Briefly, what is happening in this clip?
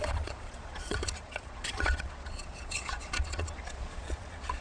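Dry split kindling sticks clacking together as they are handled and stacked into a fire lay.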